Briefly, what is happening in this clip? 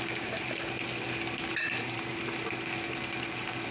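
Rice frying in oil in a stainless steel pot on the stove, a steady hiss with many small crackles over a steady low hum.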